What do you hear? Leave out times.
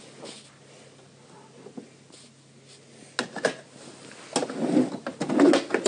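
Hands handling a plastic toy DHL van: scattered sharp clicks and snaps of its plastic doors and hinges opening and closing, with short spells of plastic rubbing and rattling.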